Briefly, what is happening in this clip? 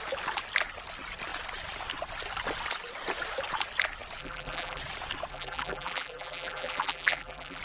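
Flowing river water: a steady rush with many small splashes and trickles.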